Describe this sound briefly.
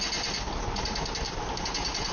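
Felt-tip marker squeaking and scratching on a whiteboard as a word is written, in quick rapid strokes grouped into several short bursts.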